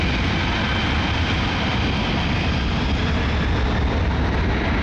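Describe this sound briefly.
Boeing 747-400F cargo jet's four turbofan engines whining steadily at low power.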